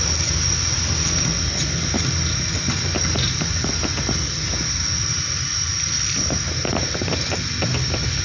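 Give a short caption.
Hands pressing and patting raw ground meat into patties on a plate, with many small wet clicks and squishes, over a steady high hiss.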